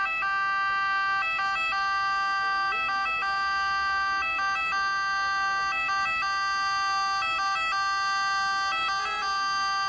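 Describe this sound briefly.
Ambulance siren sounding continuously in a steady, regularly repeating pattern through street traffic.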